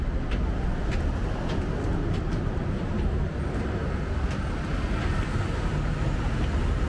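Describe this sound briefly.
Heavy road traffic on a busy multi-lane avenue: a steady, loud rumble of passing cars and buses.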